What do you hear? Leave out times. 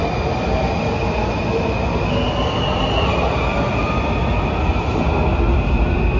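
Washington Metro (WMATA) train pulling out of an underground station.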